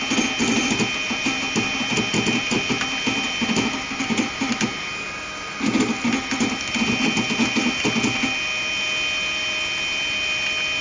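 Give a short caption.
Stepper motor running on a homemade driver board: an uneven buzzing and clicking stepping sound over a steady high whine.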